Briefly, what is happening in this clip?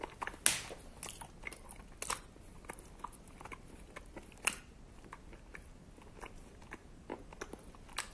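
Close-miked biting and chewing of lumps of wet edible clay paste, Tavrida clay mixed with sandy clay: a string of short clicks and smacks.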